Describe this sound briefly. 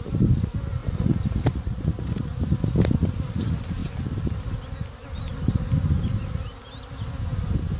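Insects buzzing, the sound swelling and fading irregularly, with a few faint ticks.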